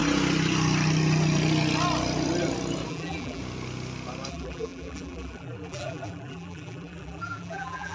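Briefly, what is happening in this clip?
A motor vehicle passes by on the road.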